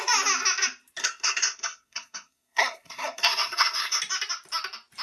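A baby laughing in two long bouts of quick, repeated high laughs, the second beginning about halfway through.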